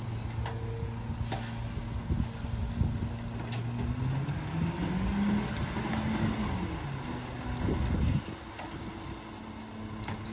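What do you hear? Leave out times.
Mack LEU garbage truck engine held at a raised, steady speed while the McNeilus rear loader's packer cycles, with knocks and clanks from the hopper.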